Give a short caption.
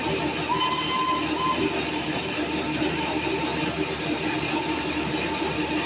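Standing steam locomotive 34053 Sir Keith Park, a rebuilt Bulleid Battle of Britain class pacific, hissing loudly and steadily with escaping steam.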